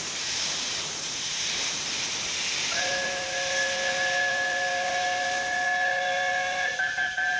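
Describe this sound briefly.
Steam locomotive passing with steam hissing steadily from its cylinder drain cocks.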